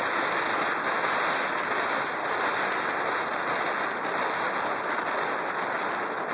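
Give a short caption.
Wind rushing over a motorcycle-mounted camera's microphone at road speed: a steady, even rush with no clear engine note.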